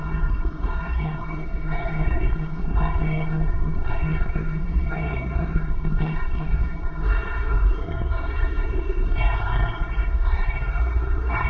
Savinjsko nabrežje, Celje, Slovenia - flood barrier resonance
from within flood barrier fragment at the river bank, church bells
2 November 2013, 17:14